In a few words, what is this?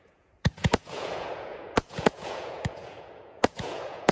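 firework cake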